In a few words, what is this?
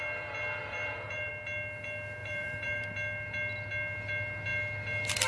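crossing bell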